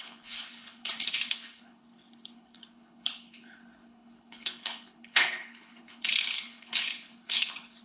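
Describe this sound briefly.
Ratcheting torque wrench worked in repeated short strokes, its pawl clicking in quick bursts as bolts are tightened down to torque on an air-cooled VW engine. A faint steady hum runs underneath.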